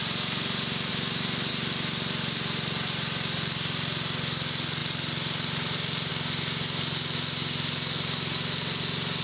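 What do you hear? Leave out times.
The 6 HP Tecumseh H-60 single-cylinder engine of a 1967 Wheel Horse Lawn Ranger running steadily, driving a 32-inch snowthrower through snow, with a steady hiss over the engine note.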